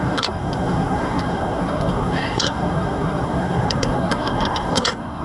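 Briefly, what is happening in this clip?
Metal spoon stirring food in an open tin can, scraping and clinking against the tin: several short, sharp clinks at irregular intervals.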